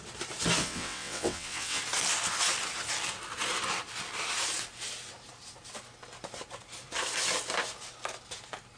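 A paper tissue rubbing and rustling as excess glue is wiped off a foam model-airplane wing, with a sharp knock about a second in and a few handling knocks of the foam parts near the end.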